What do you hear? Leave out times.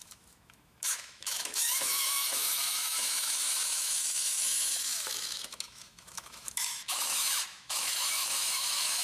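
Small cordless electric screwdriver backing out screws.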